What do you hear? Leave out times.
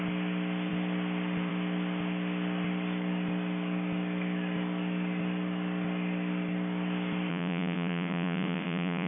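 Steady electrical hum made of several fixed low tones, with an even hiss above it, unchanging throughout.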